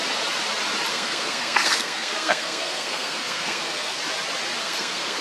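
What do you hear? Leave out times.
A steady rushing hiss.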